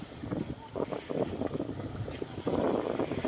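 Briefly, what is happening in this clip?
Wind buffeting the microphone in uneven gusts, over the noise of waves and splashing sea water.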